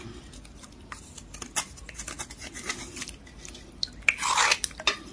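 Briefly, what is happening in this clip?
Small knife scraping the softened outer layer off a water-soaked grey block.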